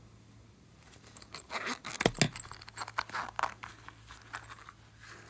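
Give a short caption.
Zipper of a small silicone coin purse being pulled open.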